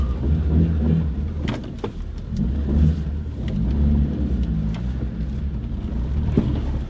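A Mitsubishi Pajero Junior's engine runs steadily at low speed as the little 4x4 crawls over a rutted mud track. A few sharp knocks and rattles come from the vehicle jolting over the bumps.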